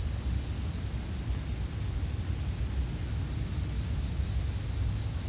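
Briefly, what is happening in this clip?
Steady, high-pitched insect trilling, cricket-like and unbroken, over a constant low rumble.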